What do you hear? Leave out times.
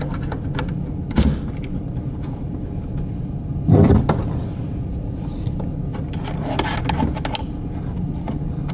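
Irregular clicks, knocks and light metallic clatter of camera rig parts being handled and fitted onto a Sony FS7 camera body, with a few louder knocks scattered through.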